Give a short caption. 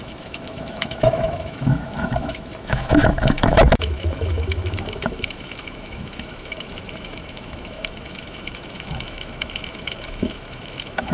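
Underwater sound picked up by a camera on a speargun: a faint steady hum with light crackling ticks.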